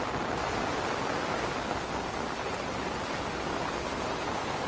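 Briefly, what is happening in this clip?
Heavy rain pouring down, a steady, even hiss of dense rainfall.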